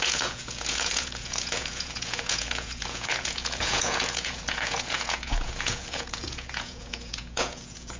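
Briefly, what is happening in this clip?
Blue-dyed NEXO gym chalk block halves crumbling and crunching, in irregular crackly bursts with sharp snaps and an occasional clink.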